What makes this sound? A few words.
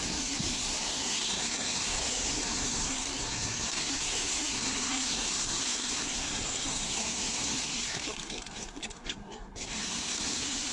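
motor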